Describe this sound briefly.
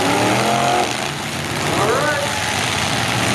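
Several full-size demolition derby cars' engines running hard together, with repeated revs rising and falling in pitch as the cars push and ram on the dirt arena.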